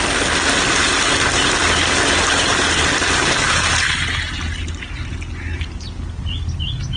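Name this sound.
water spray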